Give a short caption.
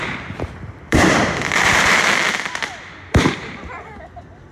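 Consumer aerial fireworks going off.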